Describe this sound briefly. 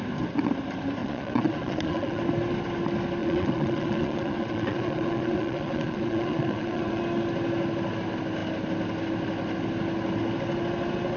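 Erkunt Nimet 70e tractor's diesel engine running steadily under load while pulling a seedbed cultivator.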